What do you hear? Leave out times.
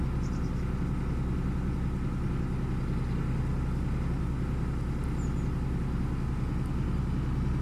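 A canal boat's inboard engine running steadily while under way at slow cruising speed, a low, even hum.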